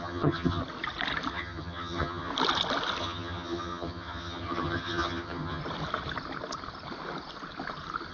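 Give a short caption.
Kayak paddling.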